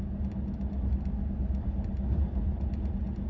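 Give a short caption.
Cabin noise of a Volvo B11RT coach cruising at motorway speed: a steady drone from its six-cylinder diesel, with tyre and road rumble and a constant hum.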